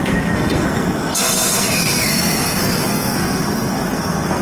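London Underground Piccadilly line train (1973 Tube Stock) standing at the platform with its doors shut, a steady low hum under it. A few light clicks come first, then about a second and a half in a sudden sharp hiss of air that eases but keeps on: the air brakes releasing before the train pulls away.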